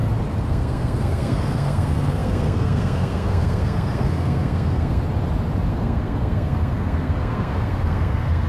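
City street ambience: a steady rumble of traffic with a low engine hum underneath.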